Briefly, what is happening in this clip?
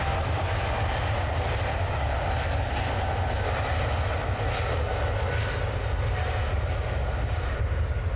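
Jet airliner's engines spooling up for take-off.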